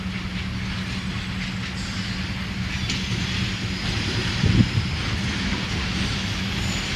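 Diesel locomotive hauling a cement freight train, approaching. Its engine drones steadily and slowly grows louder as it nears, with a brief louder sound about four and a half seconds in.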